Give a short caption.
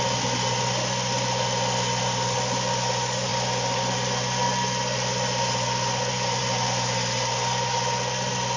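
Kubota MU4501's four-cylinder diesel engine running steadily under load, pulling a two-bottom reversible mouldboard plough deep through the soil.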